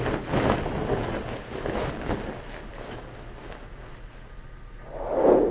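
A cloth bedsheet rustling and swishing as it is pulled down over a person's head: a run of short fabric swishes, then a louder, lower rush of noise near the end.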